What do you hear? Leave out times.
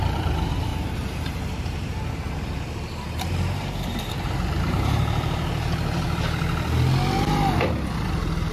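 Diesel engines of two John Deere tractors running under load while the larger one tows the smaller 5105 out of soft ground. The engine note rises and falls as they are revved.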